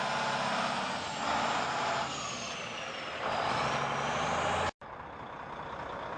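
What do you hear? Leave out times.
Cummins N14 six-cylinder diesel engine of a semi truck running, its sound stepping up louder and falling back again several times.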